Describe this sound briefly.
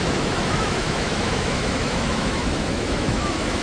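Steady rushing noise of a waterfall, even and unbroken throughout.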